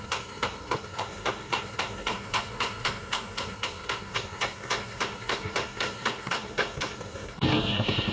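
Rapid, even hammer taps on metal, about four a second, stopping a little after six and a half seconds in. Near the end a motorcycle engine is heard running.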